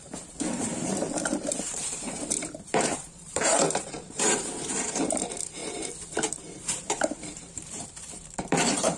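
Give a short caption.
Chopped vegetables knocked and scraped off a plastic cutting board into a food chopper's bowl, with repeated short clatters.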